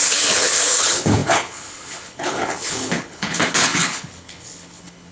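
Handling sounds of a cardboard box and a power cord: a loud rustling scrape, a sharp knock about a second in, then scattered lighter clicks and taps.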